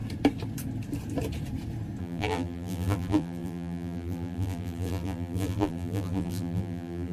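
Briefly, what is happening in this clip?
Chef's knife cutting soft cooked pork stomach on a plastic cutting board, with a fork steadying the pieces: irregular light taps and clicks of the blade and fork against the board, over a low steady hum.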